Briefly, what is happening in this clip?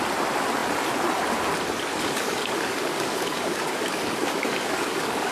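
Steady rushing of a river running close by.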